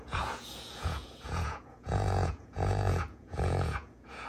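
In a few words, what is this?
dog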